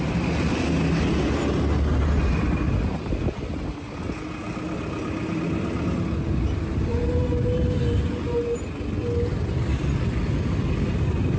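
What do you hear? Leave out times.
City road traffic heard from a moving vehicle: a steady low rumble of engines and tyres that swells and eases.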